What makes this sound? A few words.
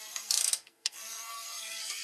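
RC excavator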